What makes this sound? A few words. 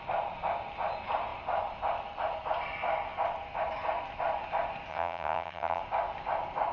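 model locomotive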